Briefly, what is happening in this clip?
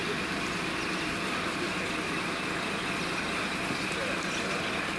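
Parked coach bus engine idling with a steady hum, with indistinct voices around it.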